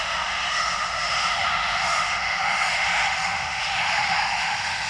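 Air ambulance helicopter's turbine engines running on the ground, a loud steady whine over a low rumble.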